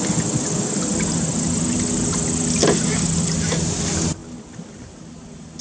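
Small gasoline engine idling steadily with a low hum. It cuts off abruptly about four and a half seconds in, leaving a much quieter background.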